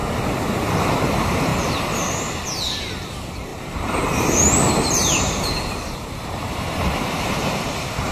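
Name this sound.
waves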